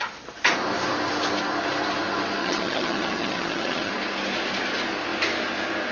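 A small electric motor, such as a hairdresser's clipper or dryer, switched on with a click about half a second in, then running steadily with an even hum and hiss. A few lighter clicks come before it starts.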